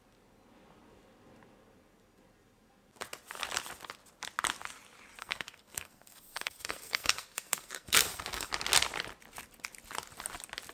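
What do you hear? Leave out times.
Plastic frozen-food packaging bags crinkling and rustling as they are handled and opened, in three long bouts with quieter pauses between them.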